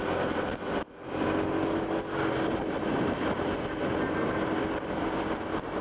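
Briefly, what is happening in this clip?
Road traffic on a busy highway, heard while travelling along it: a continuous rush of engines and tyres with a steady hum.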